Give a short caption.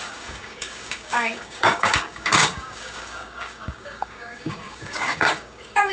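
A few sharp clattering knocks close to the microphone.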